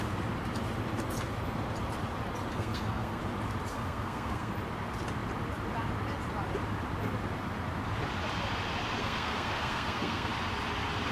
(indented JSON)
{
  "title": "Xindian District, New Taipei City - Small woods",
  "date": "2011-12-20 15:00:00",
  "description": "Small woods, Visitor, Traffic noise, Construction noise\nZoom H4n +Rode NT4",
  "latitude": "24.96",
  "longitude": "121.53",
  "altitude": "32",
  "timezone": "Asia/Taipei"
}